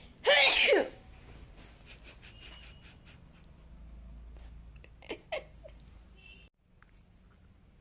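A woman sneezes once, loudly and suddenly, about half a second in, followed a few seconds later by two brief vocal sounds. Crickets chirp faintly and steadily in the background.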